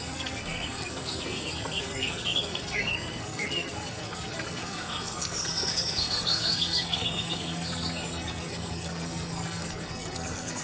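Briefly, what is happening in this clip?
Small homemade DC-motor water pump, run off a 9V battery, running steadily while water from its tube splashes onto toy cows. A bird sings short descending trilled phrases several times over it.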